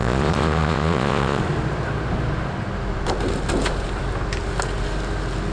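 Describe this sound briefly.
Diesel engines of a Tigercat grapple skidder and a Tigercat log loader working, the revs rising and falling in swells as the machines move and lift, with a thin high whine coming and going over the engine noise.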